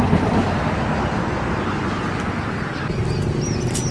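Outdoor background of a steady low rumble, with a few short high bird chirps near the end and a single sharp click about four seconds in.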